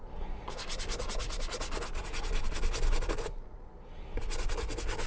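Brush scrubbing colour cream into a leather boot in quick back-and-forth strokes. It comes in two spells, about three seconds of brushing from about a second in, then a brief pause, then brushing again near the end.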